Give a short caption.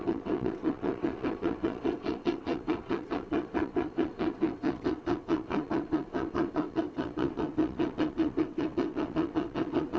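Steam locomotive hauling a passenger train, its exhaust chuffing in a quick, even rhythm as it works along the line.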